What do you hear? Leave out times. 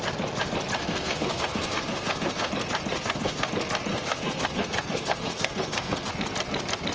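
1904 Deutz E12 stationary gas engine running steadily, with a fast, even mechanical clatter from its moving parts.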